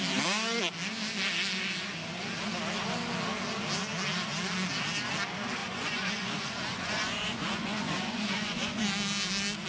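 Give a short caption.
Several 125 cc two-stroke motocross bikes racing, their engines revving hard and dropping back through the gears, with many engine pitches rising and falling over one another.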